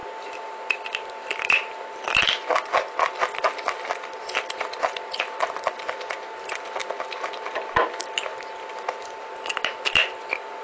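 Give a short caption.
Bites into a white clay bar coated in red clay paste: crisp cracks and crunches come in clusters as it is chewed, over a faint steady hum.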